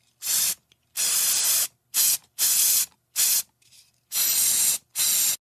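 Aerosol spray paint can hissing in seven separate bursts, some short and some nearly a second long, as paint is sprayed on in strokes.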